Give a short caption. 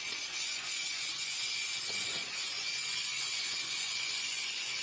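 Stick (MMA) arc welding on a steel plate with a Bossweld 230-amp welding machine.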